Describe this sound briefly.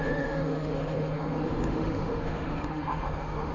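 Dark ambient drone.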